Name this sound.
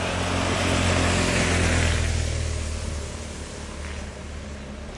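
vehicle siren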